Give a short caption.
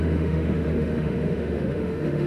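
A 2020 Kawasaki Z900RS's inline-four engine running through its stock exhaust while riding, holding steady revs for most of the stretch.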